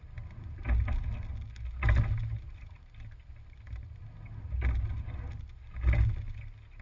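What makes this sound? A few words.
rowing boat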